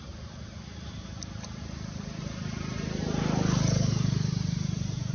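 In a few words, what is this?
vehicle engine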